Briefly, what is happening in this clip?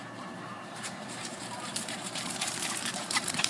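Running footfalls scuffing on dirt.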